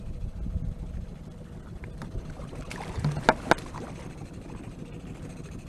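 Steady low rumble of the boat's outboard motor running at trolling speed, with two sharp knocks about three and a half seconds in as the landing net holding the trout is brought aboard against the boat.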